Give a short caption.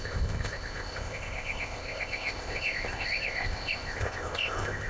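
Outdoor ambience.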